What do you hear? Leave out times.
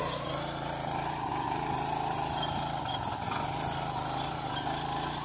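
Single-cylinder petrol engine of a 7.5 HP power weeder running steadily under load while tilling soil.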